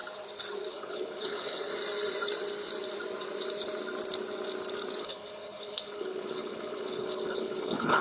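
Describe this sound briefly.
Scuba diver breathing through a demand regulator underwater.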